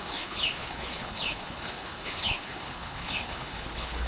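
A small bird chirping repeatedly outdoors: short, high, downward-sliding chirps, about two a second, over a faint background hiss. A low rumble comes up near the end.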